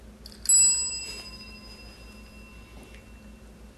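Chrome desk call bell struck once by a cat, a single bright ding that rings on and fades away over about two seconds. The cat rings it as a trained signal to ask for a food reward.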